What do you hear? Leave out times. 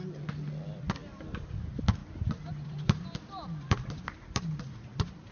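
Basketballs bouncing on an outdoor hard court: sharp, separate bounces at an irregular pace, with faint voices in the background.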